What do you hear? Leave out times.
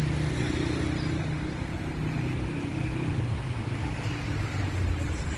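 City street traffic noise.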